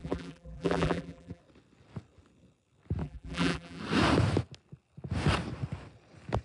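Fabric cover of a weighted blanket rustling and swishing in four bursts as a cat paws and digs at it, with one sharp click a little before the end.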